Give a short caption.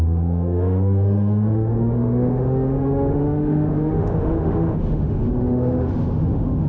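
Toyota GR Yaris's turbocharged three-cylinder engine heard from inside the cabin under acceleration.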